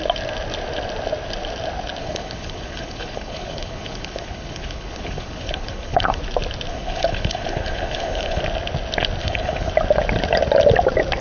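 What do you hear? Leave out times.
Underwater sound heard through a GoPro 4's waterproof housing: a muffled low wash of water.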